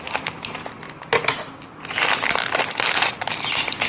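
Clear plastic bag of sunflower seeds and mixed bird seed crinkling as it is handled and cut open with scissors, with many sharp irregular clicks and crackles.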